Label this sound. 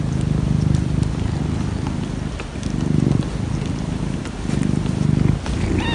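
cat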